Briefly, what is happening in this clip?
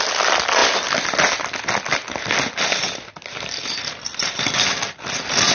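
A plastic polybag of small LEGO pieces being opened and tipped out, the ABS bricks clattering and rattling onto a wooden tabletop in a dense run of clicks and bag rustle.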